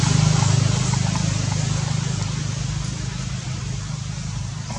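A motor engine running with a low, steady rumble that slowly fades.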